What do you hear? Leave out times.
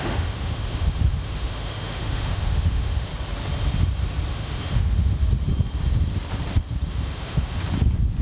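Wind buffeting the camera microphone, a gusting low rumble, over a steady hiss.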